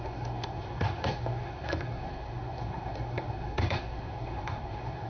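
Partly filled plastic water bottle tossed in bottle flips and hitting the floor: a pair of sharp knocks about a second in, another pair about three and a half seconds in, and a few fainter clacks.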